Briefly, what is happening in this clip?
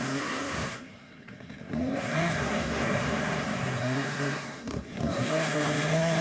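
Two-stroke gas chainsaw cutting into a tree trunk. It is throttled up to full revs in a series of bursts and drops back to idle between them.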